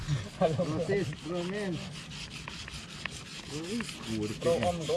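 A snap-off utility-knife blade rubbed back and forth on a wet whetstone, a quick scraping rhythm of several strokes a second.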